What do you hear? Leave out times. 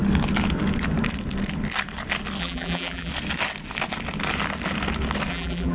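Crinkling plastic wrapper of a Topps Stadium Club basketball card pack as it is handled and opened.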